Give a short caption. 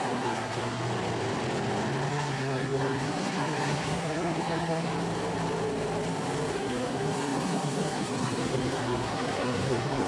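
Several dirt-track stock car engines running together as the cars circle the oval, a loud, steady din whose engine notes waver up and down.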